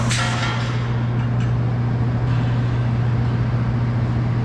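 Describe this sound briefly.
Metal clanks, knocks and rattles from hands-on work at a tanker trailer's fittings, over a steady low machine hum.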